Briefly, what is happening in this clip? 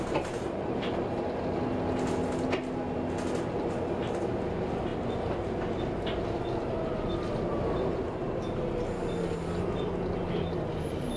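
Plaxton President double-decker bus heard from on board while driving: the engine and cooling fan run with a steady whine that shifts in pitch, under frequent rattles and knocks from the bodywork.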